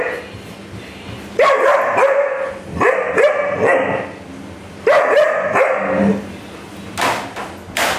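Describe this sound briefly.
Alaskan Malamute puppy shouting.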